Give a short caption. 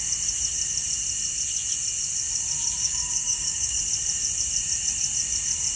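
Crickets chirping at night in a steady chorus: a high, rapid, evenly pulsing trill, with a fainter lower insect chirring underneath.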